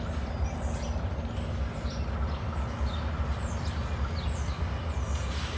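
Diesel locomotive engines running with a steady low rumble as two locomotives move slowly along the track. Small birds chirp repeatedly over it, in short high calls.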